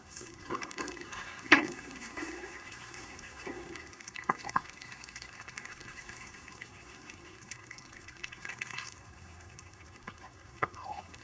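Ducks dabbling and drinking at a shallow water dish: quiet, irregular splashes, drips and bill clicks in the water, with a couple of short, soft low calls.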